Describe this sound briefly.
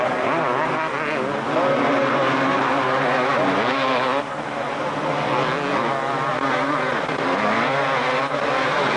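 Two-stroke 250cc motocross bikes revving and running through mud, their engine notes rising and falling.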